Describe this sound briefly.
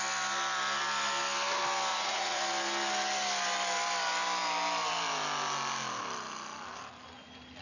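Pickup truck's engine running at high revs under full load as it drags a weight-transfer pulling sled.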